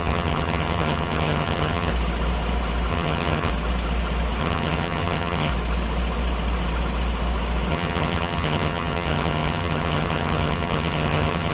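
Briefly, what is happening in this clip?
Class 42 Warship diesel-hydraulic locomotive D821's twin Maybach V12 diesel engines idling steadily at a standstill, with a deep, even hum.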